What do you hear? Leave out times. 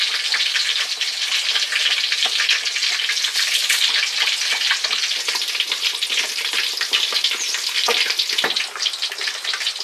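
A slab of pork frying in hot oil in a wok: a steady sizzle full of crackling spatters.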